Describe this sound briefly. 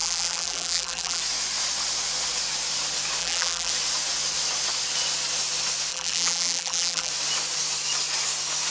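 Steady hiss and hum of an automatic syringe assembly machine running, its vibratory bowl feeders and mechanisms going, with faint rapid clicking of small plastic parts throughout.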